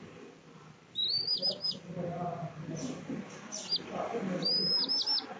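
Baby chick peeping in two quick runs of three or four high chirps, about a second in and again near the end, with a couple of single falling peeps between them, over faint low background noise.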